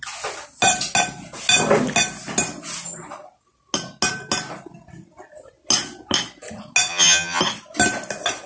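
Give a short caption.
Metal spoon and fork clinking and scraping against a plate during a meal, in irregular sharp clicks.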